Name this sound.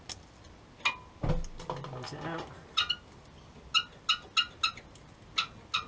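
brake caliper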